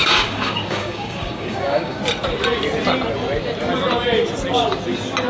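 Metal utensils clinking against steel pans and plates as pork is lifted from a pot of stew, a few sharp clinks spaced over several seconds, with voices behind.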